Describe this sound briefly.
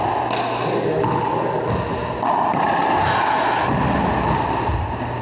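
Racquetball rally.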